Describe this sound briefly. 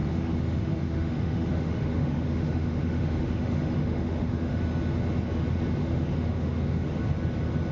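Jet airliner engines and rushing air heard inside the cabin in flight: a steady low drone with a faint steady whine above it.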